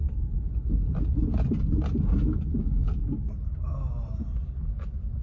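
Car driving over a rutted dirt track, heard from inside the cabin: a steady low rumble of tyres and engine, with a run of knocks and rattles from the bumps in the first half.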